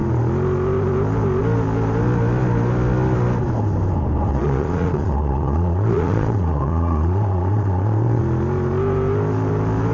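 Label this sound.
race car engine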